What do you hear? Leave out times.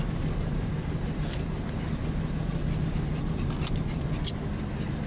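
Old truck running at low speed on a dirt road, heard from inside the cab as a steady low engine-and-road rumble, with a few faint clicks.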